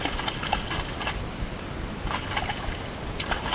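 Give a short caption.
Light splashing and dripping of water at the boat's side in four short spells, as bamboo fishing poles disturb the surface.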